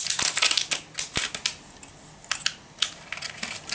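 Plastic snack-cake wrapper crinkling and crackling as it is handled and pulled open, in short bursts: busy in the first second or so, a few scattered crackles in the middle, and busier again near the end.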